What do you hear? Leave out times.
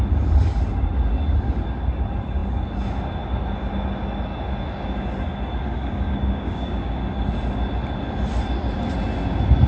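Class 57 diesel locomotive's EMD two-stroke V12 engine running as it approaches light engine, its low rumble growing steadily louder as it draws near.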